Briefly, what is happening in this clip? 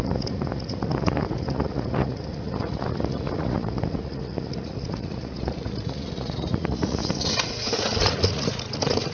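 Wind rushing over the microphone of a bicycle-mounted camera, with tyre noise as the bicycle rides along a paved path.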